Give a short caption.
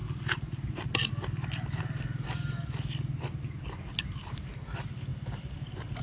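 Close-up eating sounds: chewing and crunching with many short sharp clicks and taps. Under them runs a steady low drone with a fine rapid pulse, like a small engine, and a thin steady high whine.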